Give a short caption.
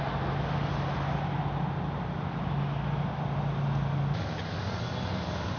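A motor vehicle engine running steadily.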